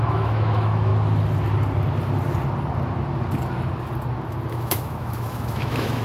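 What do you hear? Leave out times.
Steady low hum under the scene.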